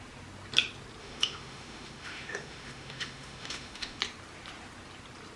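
Close-miked chewing of rotisserie chicken: scattered wet mouth smacks and clicks, with hands pulling meat off the chicken.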